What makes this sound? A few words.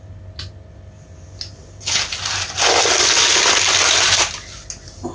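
paper bag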